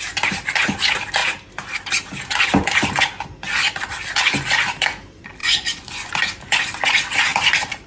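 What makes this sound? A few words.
spoon stirring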